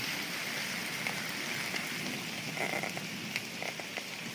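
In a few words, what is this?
rain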